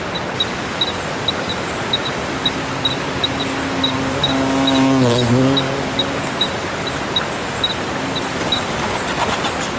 SBG, Gorg Negre, Obaga del Pujol - Al borde de la ladera
Paisaje en calma en este enclave de la Riera del Sorreigs. Aves e insectos, suaves ráfagas de viento y el rumor contínuo del torrente al fondo del barranco.
Sobremunt, Spain, 17 July 2011